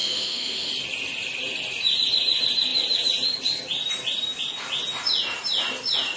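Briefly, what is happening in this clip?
White-rumped shama singing after its bath: a continuous stream of rapid high trills and chattering notes.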